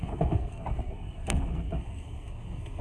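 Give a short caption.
Passenger train carriage running on the rails, heard from inside.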